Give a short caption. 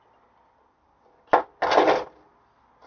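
Metal clicks and knocks from a Land Rover leaf-spring shackle plate and bolt being handled and fitted.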